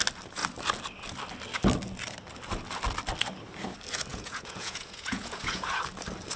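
Black soft-top fabric being handled: rustling and irregular crackling as Velcro strips are pressed together, with a dull thump about one and a half seconds in.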